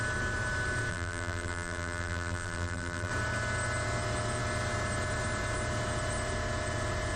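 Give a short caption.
Ultrasport 555 turbine helicopter heard from inside the cockpit in flight: a steady turbine whine over a heavy low rumble.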